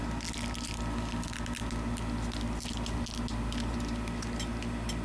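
Foil wrapper of a Pokémon card booster pack crinkling and tearing as it is ripped open by hand, in a run of short crackles that stop about two-thirds of the way through.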